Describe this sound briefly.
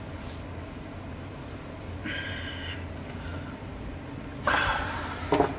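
Steady low hum.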